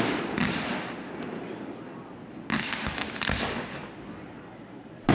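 Fireworks going off: a loud bang at the start, a quick cluster of smaller bangs about three seconds in, and two more loud bangs near the end, each trailing off in echo.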